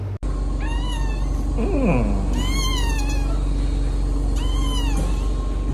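Newborn kitten mewing: three thin, high cries, each rising then falling, spaced about a second and a half apart. A short falling whine sits between the first two, over a steady low hum.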